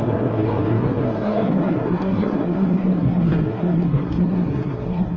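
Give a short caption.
Jeep engine running as it drives along a rough dirt track.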